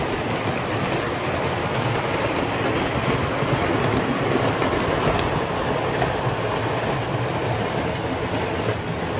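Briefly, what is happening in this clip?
Model trains running on the layout's track: a steady rumble and whirr of wheels and motors, with scattered clicks.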